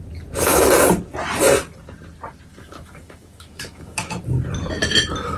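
Two short slurps of noodles about half a second in, then a few light clinks of a ladle and chopsticks against the cooking pot.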